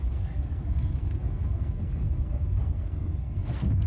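Steady low rumble of engine and road noise inside the cabin of a moving Hyundai Venue turbo iMT, whose engine is a 1.0-litre three-cylinder turbo petrol. A short thump comes near the end.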